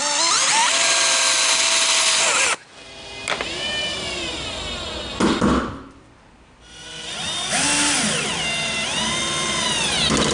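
Cordless drill running in several bursts: a long loud run as a twist bit drills through metal sheet, then shorter runs whose whine slides up and down in pitch as the motor speeds up and slows. A couple of sharp clicks come near the middle, and a fast run of clicks near the end.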